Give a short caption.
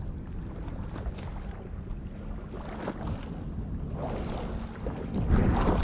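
Wind rumbling on the microphone over small waves lapping and washing against the rocks.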